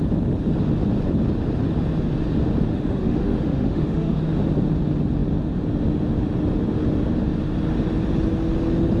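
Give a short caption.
Suzuki GSX-S750 inline-four with an IXRACE aftermarket exhaust, running on the road under heavy wind noise on the microphone.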